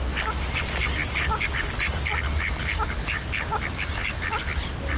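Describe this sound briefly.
Ducks quacking and chattering in a steady run of short calls, over a low steady rumble.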